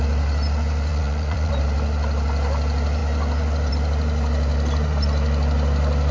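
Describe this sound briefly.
Diesel engine of heavy earthmoving machinery running steadily, its pitch rising and dipping slightly now and then.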